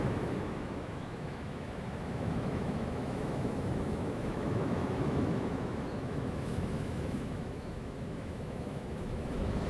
Koto island, Taitung County - sound of the waves
In the beach, Sound of the waves
Zoom H2n MS +XY